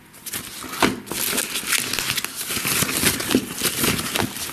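Thin tissue-paper wrapping crinkling and rustling as it is pulled off a Blu-ray case, in quick irregular crackles that start about a second in.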